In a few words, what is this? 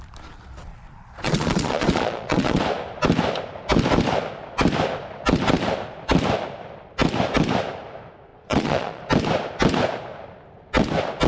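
rifle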